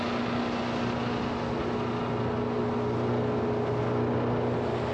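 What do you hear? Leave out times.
Yamaha outboard motor running steadily, pushing an aluminium dinghy across open water, with a rush of water and wind.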